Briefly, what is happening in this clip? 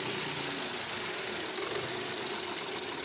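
Swaraj 735 FE tractor's three-cylinder diesel engine running.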